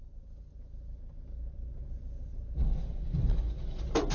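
Low road and engine rumble heard from inside a car, growing louder. About three seconds in, a loud rushing noise sets in as a car speeds past close alongside on the dirt shoulder, followed near the end by a few sharp clacks.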